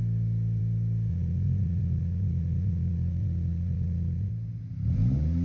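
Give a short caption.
A 2022+ Honda Civic Si's 1.5-litre turbocharged four-cylinder, breathing through a PRL Motorsports N1 aftermarket exhaust, is cold-started.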